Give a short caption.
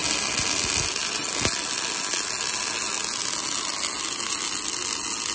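Welding arc of an automatic MIG port-welding machine running a weld of a port onto a hydraulic cylinder tube: a steady hiss with a fine crackle and buzz, throwing spatter.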